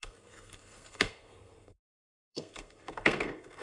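Papercraft materials being handled on a tabletop: rustling and light tapping, with one sharp click about a second in. The sound cuts out to dead silence twice.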